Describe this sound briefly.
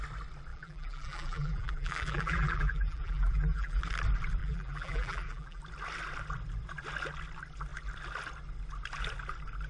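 Choppy water lapping and slapping against a kayak-mounted camera at the waterline, over a steady low rumble.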